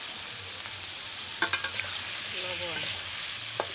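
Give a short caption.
Tomato wedges tipped into hot oil in a wok set off loud sizzling, which settles into steady frying.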